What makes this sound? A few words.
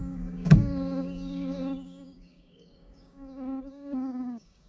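insects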